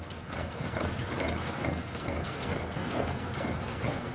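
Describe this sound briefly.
Line-shaft-driven Brown & Sharpe horizontal milling machine running, its gear cutter milling teeth into a gear blank set on a dividing head, with a steady clattering of gears and belts.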